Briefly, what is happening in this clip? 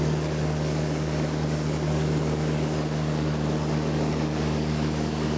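Van's RV-8 light aircraft's piston engine and propeller droning steadily in flight, heard from inside the cockpit.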